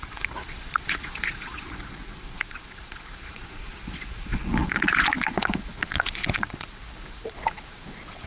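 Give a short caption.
Water sloshing and splashing as heard by a camera in a waterproof housing at the waterline of a boat hull, with scattered faint knocks.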